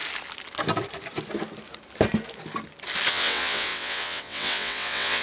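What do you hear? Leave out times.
Plastic bubble wrap being pulled open and crinkled by hand as it is unwrapped from a packed item.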